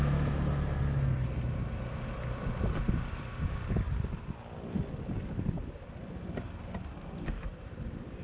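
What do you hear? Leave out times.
Shineray Urban 150 scooter engine pulling away.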